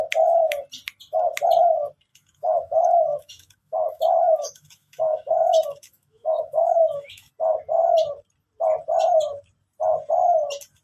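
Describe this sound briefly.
Spotted dove cooing.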